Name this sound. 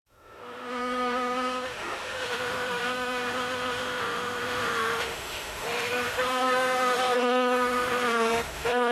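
buzzing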